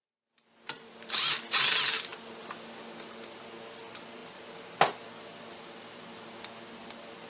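A handheld power tool runs in two short bursts, the second a little longer, then two sharp clicks follow over a low, steady hum.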